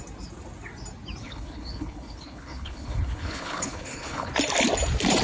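Outdoor lakeside ambience: a low wind rumble with a few faint bird chirps. Rustling and handling noise grows louder near the end as the camera holder starts moving through the grass.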